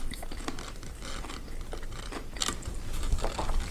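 A person chewing a mouthful of sandwich with crispy fried onion strings, giving irregular small crunchy clicks.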